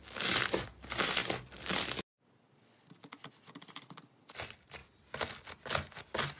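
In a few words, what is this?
slime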